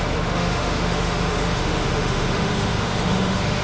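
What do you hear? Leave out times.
Gas pressure washer with a Honda GCV190 single-cylinder engine running steadily while the wand sprays water onto concrete, with a steady hiss of spray over the engine's drone.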